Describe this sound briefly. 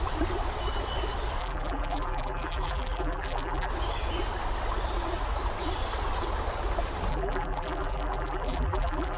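Shallow woodland creek running steadily over sandy riffles, with faint bird chirps scattered throughout.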